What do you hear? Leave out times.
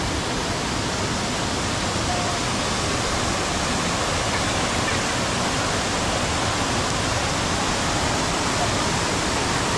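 Steady rush of water from small waterfall cascades tumbling into shallow pools.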